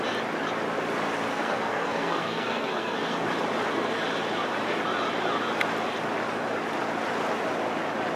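Steady rush of wind and water on a slowly moving sailboat, with a faint low hum under it. A single sharp click about five and a half seconds in.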